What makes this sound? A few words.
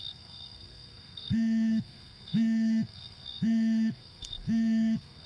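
mobile phone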